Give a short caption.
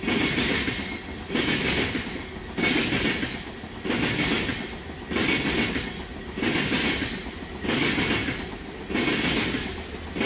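Freight train of railroad tank cars rolling past.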